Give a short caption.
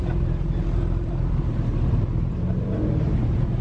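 A McLaren sports car's twin-turbo V8 running as the car rolls slowly past.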